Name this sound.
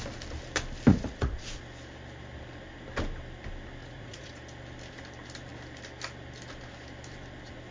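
plastic wrap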